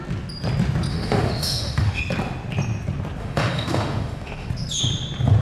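A basketball bouncing on the hall's court floor in play, a series of irregular knocks with short high squeaks between them.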